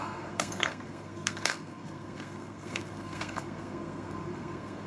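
A sigh, then a few sharp, scattered clicks and crinkles of a small clear plastic packet being handled, over a faint steady room hum.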